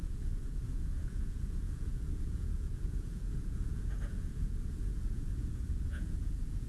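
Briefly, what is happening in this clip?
Steady low rumble of a car's engine and tyres heard from inside the cabin while driving on a snow-covered road, with a few faint short squeaks.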